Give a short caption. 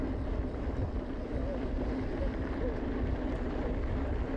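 Mountain bike rolling fast along a dirt track.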